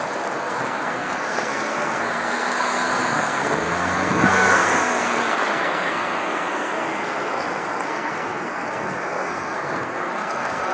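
City road traffic: a steady hum of passing cars and buses, with one vehicle passing close about four seconds in, its engine note swelling and falling away. A faint thin whine joins near the end.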